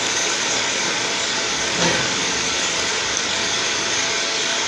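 Steady fan-like whir with a faint steady hum from a 20-watt fiber laser marking machine running while it marks a plastic animal ear tag. A soft knock about one and a half seconds in and a small click about a second later.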